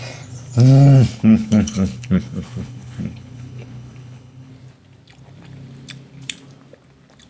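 A man's appreciative "mmm" hums and murmurs while chewing a mouthful of food, the loudest a long hum about half a second in. Near the end come a few light clicks of a metal spoon on a ceramic plate.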